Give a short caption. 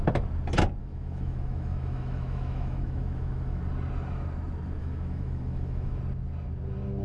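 Old car's engine idling steadily, with a series of sharp clicks and knocks as the driver gets out.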